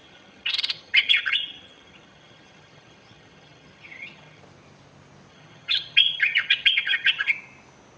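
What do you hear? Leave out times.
Bulbuls (merbah lekir), a caged decoy and a wild bird, trading calls in short bursts of quick chattering notes.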